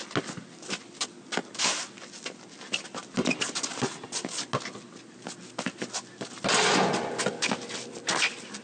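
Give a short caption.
Basketball bouncing on an outdoor asphalt court in a one-on-one game.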